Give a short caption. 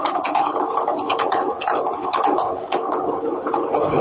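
Typing on a laptop keyboard: quick, irregular key clicks, over a faint steady hum.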